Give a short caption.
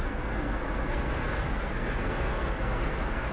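A car driving along a highway: steady engine and tyre noise.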